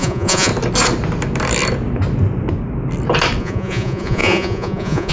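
A spark plug being threaded by hand into a lawn mower engine, with small metallic clicks and taps. About four and a half seconds in comes a sharp snap as the rubber spark plug boot is pushed onto the plug.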